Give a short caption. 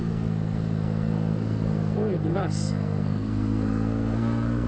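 Yamaha R15's 155 cc single-cylinder engine heard from on board while riding.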